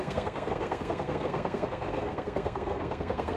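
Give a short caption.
A WDP4B diesel-electric locomotive (EMD 16-cylinder two-stroke engine) approaches with a steady engine hum.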